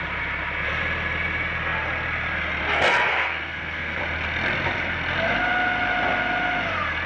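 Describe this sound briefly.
Forklift engine running at low speed as it tows a train of flat platforms.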